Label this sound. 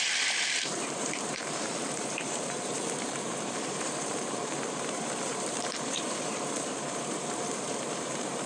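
frying eggs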